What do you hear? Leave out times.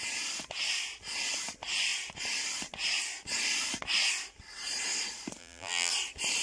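Hand air pump inflating a large vinyl inflatable duck float.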